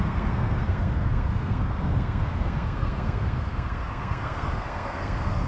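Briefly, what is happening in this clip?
Road and wind noise of a moving car: a steady low rumble with wind on the microphone.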